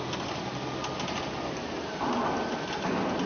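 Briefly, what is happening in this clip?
Inside a New Flyer XD60 articulated diesel bus under way: the engine and drivetrain run with a whine that rises in pitch as the bus gathers speed, over many small clicks and rattles from the cabin.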